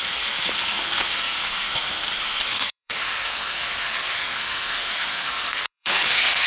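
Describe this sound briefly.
Dry fallen leaves rustling and crunching underfoot as a cat and a person walk through a thick leaf layer, a steady rushing hiss with soft irregular crunches.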